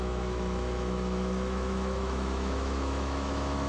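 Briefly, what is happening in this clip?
Outboard motor of a small fishing boat running steadily under way.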